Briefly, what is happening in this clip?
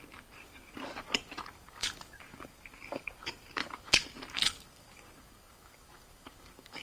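Close-miked eating: biting and chewing fried chicken wings and rice, with frequent sharp crunches and crackles.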